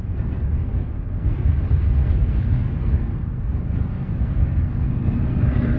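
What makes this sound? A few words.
freight train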